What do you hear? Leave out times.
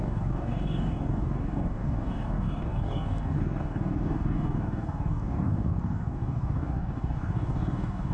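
Triumph Scrambler 400X's single-cylinder engine running at riding speed, heard from the saddle in heavy traffic.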